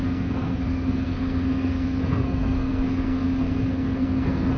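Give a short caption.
John Deere 350D LC excavator's diesel engine running steadily with a thin higher whine over it.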